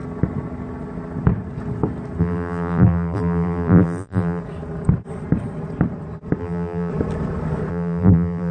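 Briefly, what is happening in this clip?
Aerial fireworks bursting.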